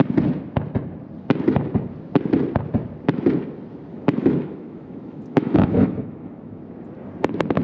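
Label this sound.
fireworks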